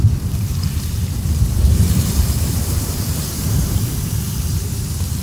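Grouper fillets sizzling as they are laid into hot butter in a cast-iron skillet; the hiss grows louder about one and a half seconds in as more fish goes into the pan. A low rumble runs underneath.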